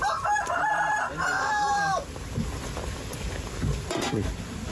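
A rooster crowing once, a call of about two seconds with a brief break in the middle that drops in pitch at the end.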